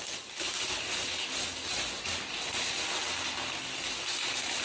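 Crinkling and rustling of a flower bouquet's paper wrapping being handled and pulled off, with many quick crackles.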